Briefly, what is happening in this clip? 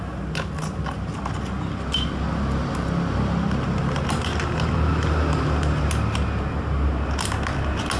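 Scattered light clicks and taps of a hand handling the wiring and plastic rear casing of an opened LED TV, over a steady low background rumble.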